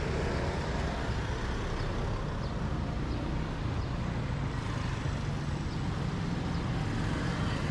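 Street traffic: motorcycles and cars passing close by, with a steady engine hum that grows a little louder near the end.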